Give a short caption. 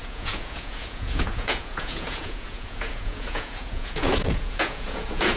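A series of irregular knocks and thumps, a few of them louder and longer.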